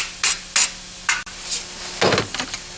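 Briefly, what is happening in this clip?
Hammer tapping a flat screwdriver against the bent-over steel lock tabs on a small engine's muffler bolts to knock them back.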